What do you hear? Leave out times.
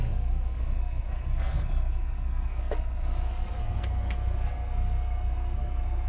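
Interior of a double-decker bus on the move: steady engine drone and road rumble.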